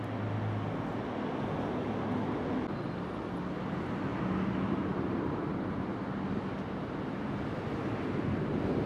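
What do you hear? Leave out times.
Steady low rumble of motor vehicles, with engine hums that rise and fade as they pass.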